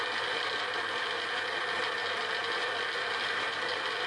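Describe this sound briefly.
Metal lathe switched on.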